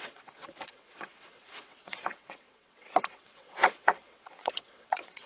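Kitchen knife cutting the rind off a wedge of Gouda on a wooden cutting board, the blade tapping the board in scattered, irregular sharp clicks, a few louder ones past the middle.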